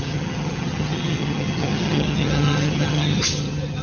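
Steady low rumble of a motor vehicle running nearby, with a single sharp click near the end.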